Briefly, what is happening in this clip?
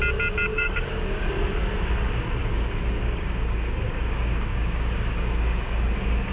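Steady low mechanical hum.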